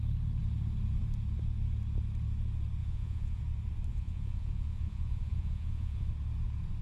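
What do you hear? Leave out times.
Ferrari LaFerrari's V12 engine running at low revs while the car pulls away slowly.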